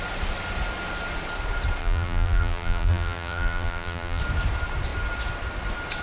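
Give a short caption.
AV-8B Harrier's Rolls-Royce Pegasus turbofan running at taxi power: a steady high whine over low rumbling that swells and fades several times.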